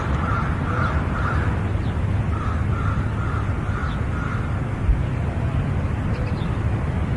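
Crows cawing in two runs of about four harsh calls each, roughly two calls a second, over a steady low background rumble; a brief low thump about five seconds in.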